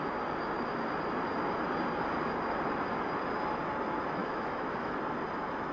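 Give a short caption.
Avro Canada VZ-9 Avrocar's turbojet-driven central fan running as the craft hovers low in ground effect.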